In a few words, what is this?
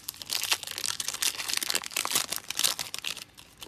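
foil wrapper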